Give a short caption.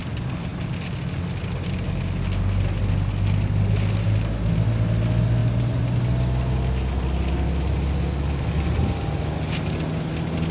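Inside a moving car's cabin: a steady low engine hum under road noise from tyres on a wet road.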